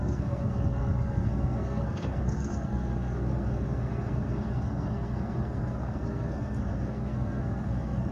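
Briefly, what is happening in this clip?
Komatsu PW140 wheeled excavator's diesel engine and hydraulics working while it digs soil: a steady low rumble with a whine.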